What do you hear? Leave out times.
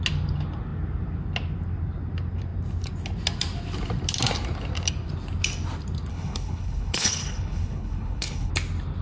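Hand tools working engine case cover screws on a Ducati Panigale V4S: a Torx T30 bit socket on a small ratchet, giving scattered metallic clicks and clinks.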